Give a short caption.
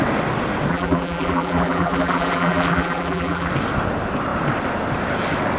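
Blizzard wind blowing across the microphone, over a low vehicle rumble with a few knocks.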